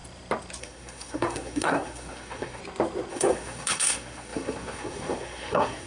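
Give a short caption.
Metal clinking, tapping and knocking as an adjustable wrench and small parts are handled against a model four-stroke glow engine.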